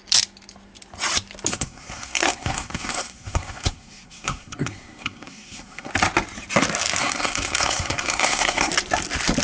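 A 2020 Panini Prizm No Huddle trading-card box being opened by hand, with scattered sharp crackles and tearing, then foil card packs crinkling steadily as they are pulled out of the box, from about six seconds in.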